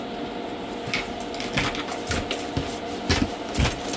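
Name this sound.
clicks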